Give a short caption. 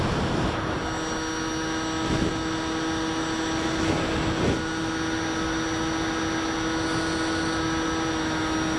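Multiplex Bix3 model plane's electric motor and pusher propeller running in flight, heard from the onboard camera: a steady whine over rushing airflow.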